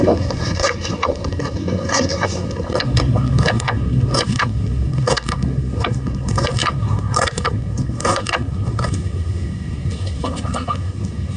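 Kitchen knife chopping onion and garlic on a wooden cutting board: irregular sharp knocks of the blade against the board, which stop about eight and a half seconds in.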